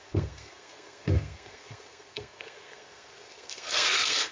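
Two dull knocks about a second apart as the heavy cast-iron flywheel is handled against the wooden bench, then a second of rustling handling noise near the end.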